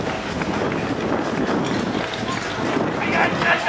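A firefighting-sport team sprinting off across grass at the start of their run: a steady mix of running footsteps and gear rustle, with voices shouting from about three seconds in.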